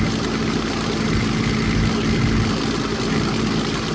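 Vehicle engine idling, a steady low hum with a constant droning tone, heard from inside the vehicle.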